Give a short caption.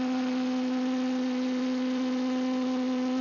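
Homemade Chinese-design valveless pulse jet engine running steadily on propane: a loud, continuous drone held at one pitch, with a row of overtones above it.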